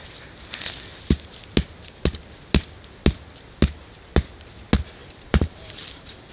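A hand-held stone hammering a sharpened wooden stake into the soil: about ten sharp strikes, roughly two a second, starting a little over half a second in.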